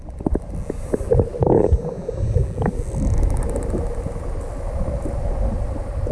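Muffled underwater rumble and sloshing picked up by a camera held beneath the surface, with scattered clicks and knocks and a faint steady hum.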